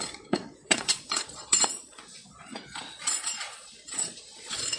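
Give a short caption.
Metal parts of a scooter's CVT clutch assembly being worked by hand.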